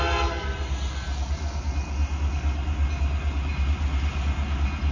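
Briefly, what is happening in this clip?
Diesel freight locomotive's air horn sounding three blasts, long, short, long, as the train nears a grade crossing.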